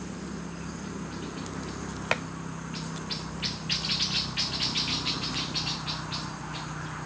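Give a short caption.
Insects calling in forest undergrowth: a steady high buzz throughout.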